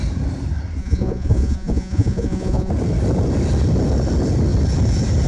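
Amtrak Capitol Corridor passenger train rolling across a steel truss bridge: a steady low rumble, with the rattle of wheels on the rails growing louder about halfway through.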